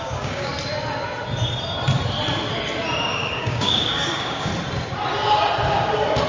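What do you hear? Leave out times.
Volleyball being played in a large gym: sneakers squeak in short high chirps on the hardwood court, the ball smacks off hands and the floor, and players' voices echo through the hall.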